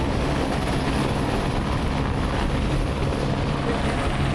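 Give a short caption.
Eurocopter AS350 Écureuil helicopters running close by, a loud steady rotor and turbine sound.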